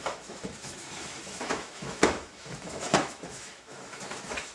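Blows landing in full-contact karate sparring: a run of short, dull hits from punches and kicks striking the body, two of them harder than the rest at about two and three seconds in.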